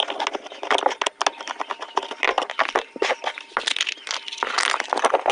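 Irregular clicks, taps and crackles of a plastic torch casing being pried apart and handled after its screws are out. There are a few louder sharp snaps in the middle and denser crackling near the end.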